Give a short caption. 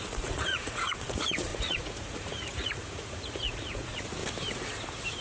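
Young chickens peeping.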